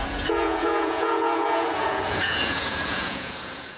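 Horn of an approaching passenger train's cab car, a chord of steady notes starting about half a second in and held for nearly two seconds, over the train's running rumble. The sound fades out near the end.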